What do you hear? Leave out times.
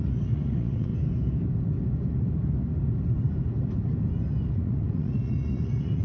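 Steady low drone inside the cabin of an Airbus A330-300 in flight, the sound of its Rolls-Royce Trent 700 engines and the airflow, with faint voices in the background.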